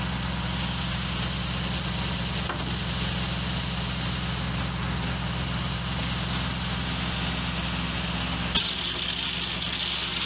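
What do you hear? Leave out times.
Old tractor engine running steadily as it powers a circular sawmill.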